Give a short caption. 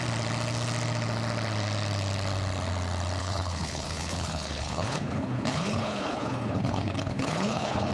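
Small-block V8 engine of a 4x4 pulling truck held at high revs under load while it drags a weight-transfer sled.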